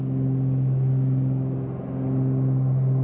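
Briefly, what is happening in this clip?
Steady engine and propeller drone of a small six-passenger plane in cruise, heard inside the cabin.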